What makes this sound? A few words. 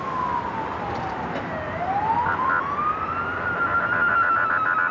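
siren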